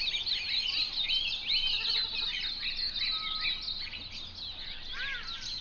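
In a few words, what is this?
birds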